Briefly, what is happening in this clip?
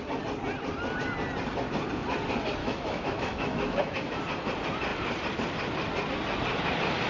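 A train clattering steadily along its rails.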